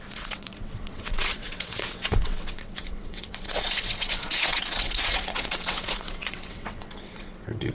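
Foil trading-card pack wrapper crinkling and being torn open by hand, with the loudest rips about four and a half to five and a half seconds in.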